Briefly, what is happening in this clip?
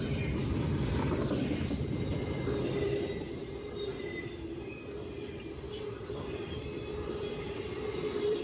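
Double-stack intermodal freight train's well cars rolling past: a steady rumble of steel wheels on the rails, with faint thin wheel squeals coming and going.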